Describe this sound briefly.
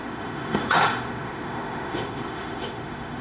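A steel tire iron clinking against a motorcycle's cast wheel rim as the last of the tire bead is levered off.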